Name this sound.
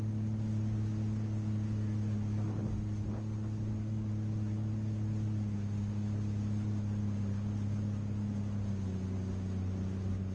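jet ski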